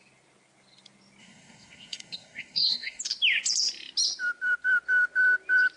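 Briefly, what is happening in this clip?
Small songbirds singing in three bursts of quick chirps, whistles and trills.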